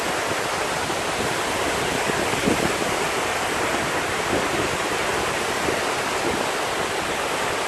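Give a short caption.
Small sea waves breaking and washing over a shallow beach: a steady rush of surf.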